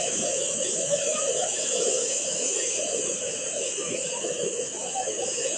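Steady rushing hiss of a huge jet of water discharging from the Dehar Power House spillway outlet and breaking into spray.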